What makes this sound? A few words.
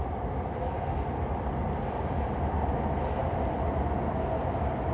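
high-speed train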